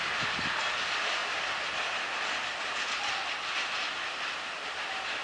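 Loaded freight wagons rolling away along the track: a steady noise of steel wheels on rail, with a couple of low knocks about half a second in.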